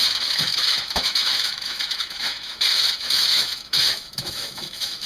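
Aluminium foil crinkling as it is pressed and folded by hand over a baking sheet to form a cookie pan, in irregular bursts, loudest near the start and around three and four seconds in.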